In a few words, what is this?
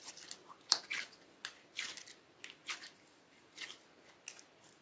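slime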